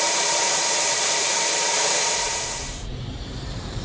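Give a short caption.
CNC plasma torch on a MasterPipe Mini pipe profiler cutting steel pipe.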